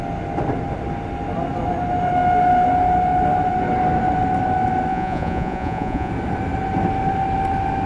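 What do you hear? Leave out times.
Kintetsu 5200-series electric train accelerating, with the whine of its Mitsubishi GTO-thyristor VVVF inverter and traction motors rising steadily in pitch as speed builds, over running rumble.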